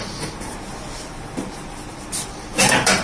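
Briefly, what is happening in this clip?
Clicks and knocks from handling the brass helmet of a magnetic compass binnacle as its viewing flap is worked.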